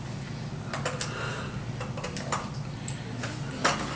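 A few light clicks and taps as a small case of double-cut steel carving burrs is opened and handled, over a steady low hum.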